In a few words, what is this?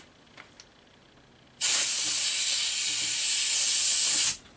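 air blow gun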